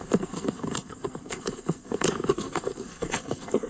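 Fingers picking and tapping at a cardboard box, trying to open it one-handed: irregular light clicks and taps with some rustling of the card, a few sharper clicks among them.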